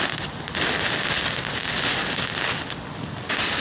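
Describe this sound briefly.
A long row of match heads catching fire one after another, a continuous fizzing hiss of flaring matches dotted with many small sharp crackles.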